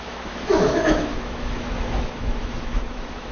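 Rustling of many Bible pages as a congregation turns to a passage, with a brief cough about half a second in.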